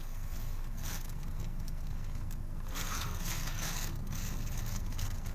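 Steady low rumble of a car heard from inside its cabin in slow traffic, with faint crackling rustles now and then.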